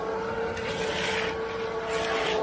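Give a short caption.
Concrete conveyor truck running steadily, its engine and belt making an even-pitched drone. Scattered scrapes and knocks come from a rake and a hand edger working wet concrete.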